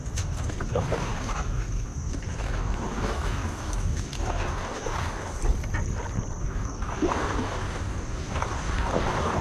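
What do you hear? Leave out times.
Stand-up paddleboard paddle dipping and pulling through calm river water, with small splashes and drips off the blade over a low wind rumble on the microphone.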